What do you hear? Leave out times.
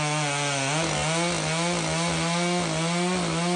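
Dolmar two-stroke chainsaw falls back toward idle.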